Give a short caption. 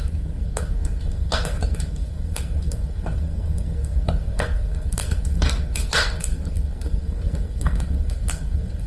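Wood fire burning in a home fireplace: irregular crackles and sharp pops over a low steady rumble, with a few louder pops.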